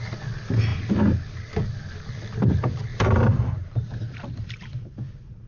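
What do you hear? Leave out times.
A fishing reel is being cranked in a canoe, with knocks and thumps of gear against the hull.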